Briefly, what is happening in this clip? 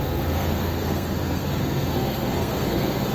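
The car ferry Emerald Karatsu's engines running with a steady low drone as the ship comes into port, under an even hiss of wind and water.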